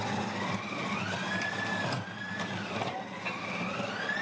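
Compact Cook Elite kitchen robot's motor running its grating disc as vegetables are pushed down the feed chute. A steady hum carries a whine that rises about a second in, dips twice around the middle and climbs again near the end.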